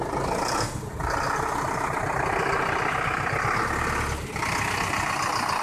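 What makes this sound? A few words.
tractor engine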